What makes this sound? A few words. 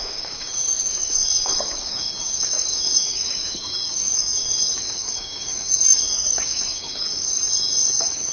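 insects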